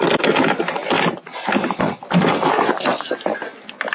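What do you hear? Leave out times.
Launching wheels being fitted to an inflatable boat's transom brackets: a run of metal clicks, knocks and rattles as the wheel legs are set into their mounts and locked, in several bursts with short pauses.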